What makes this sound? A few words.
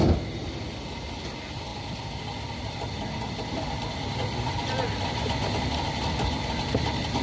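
balloon burner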